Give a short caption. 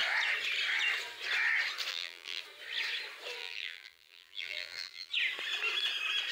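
Many small birds chirping and twittering in a dense, busy chorus.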